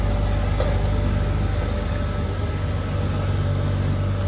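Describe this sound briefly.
Diesel road-surfacing machinery running steadily: a tandem asphalt roller compacting fresh tarmac close by, with an asphalt paver working behind it. The sound is a loud, even engine hum that eases slightly as the roller moves away.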